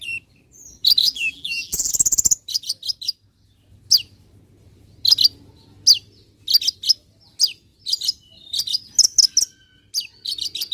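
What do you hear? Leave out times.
Male Van Hasselt's sunbird (kolibri ninja) singing in full voice: rapid runs of short, high, sharp chirps and trills, coming in bursts with brief pauses between them.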